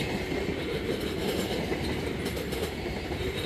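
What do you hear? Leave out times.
Freight cars of a work train rolling past close by, steel wheels running over the rails with a loud, steady rumble and a continuous clickety-clack at the rail joints.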